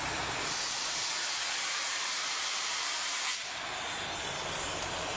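A loud, steady rushing hiss of vehicle noise, with a low rumble underneath that drops away in the middle and returns after the sound shifts abruptly about three and a half seconds in.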